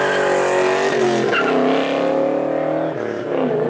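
Ford Mustang convertible of the 1999–2004 body accelerating hard away. The engine's pitch climbs and then drops at a gear change about a second in, climbs again and drops once more near three seconds. There is a brief high chirp about one and a half seconds in.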